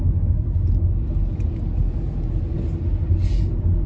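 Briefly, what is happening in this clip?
Steady low rumble of a moving car heard from inside the cabin: engine and tyre noise on the road, with a few brief hisses over it.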